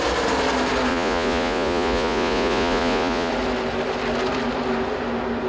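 NASCAR Truck Series race trucks' V8 engines at full racing speed passing in a pack. Their note drops in pitch as they go by, then settles into a steady drone that slowly fades as the field pulls away.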